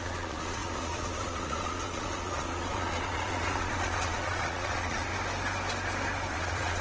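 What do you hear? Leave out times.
Tractor-driven multi-crop thresher running steadily while threshing maize cobs: the drone of the tractor engine under the rattle and rush of the threshing drum and blower.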